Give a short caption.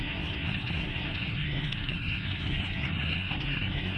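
Compact farm tractor's diesel engine running steadily under load as its rear rotary tiller puddles a flooded rice paddy.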